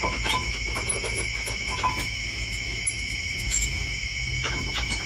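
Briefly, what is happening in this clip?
Crickets chirring steadily, with scattered short metallic clicks and clinks from hand tools and parts handled at a truck's front wheel hub.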